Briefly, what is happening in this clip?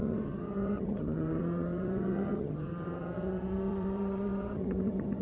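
2004 Honda CBR600RR's inline-four engine breathing through a catless LeoVince slip-on muffler, heard from the rider's seat on the move. It holds steady revs.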